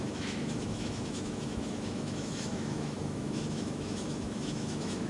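Felt-tip marker writing on paper, heard as faint scratching strokes over quiet room tone.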